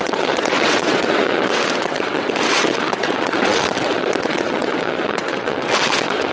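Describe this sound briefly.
Many fireworks and firecrackers going off at once: a dense, unbroken barrage of overlapping bangs and crackles at a steady level.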